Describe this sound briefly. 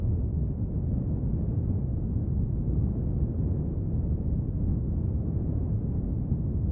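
Wind buffeting the microphone: a loud, steady low rumble with no distinct events.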